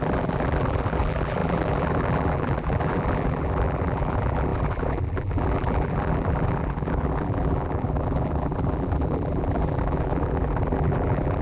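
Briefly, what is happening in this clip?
2006 Mini Cooper S on the move: a steady low engine and road rumble, with wind buffeting the microphone.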